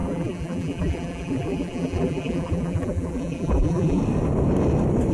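Wind buffeting the camera microphone: a low, gusty rumble that grows louder about three and a half seconds in.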